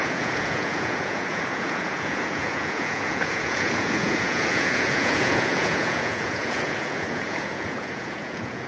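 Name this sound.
river rapids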